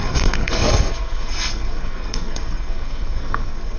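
A few sharp clicks and knocks from hands handling the laptop and the camera, most of them in the first second and then a few scattered ones, over a steady low hum.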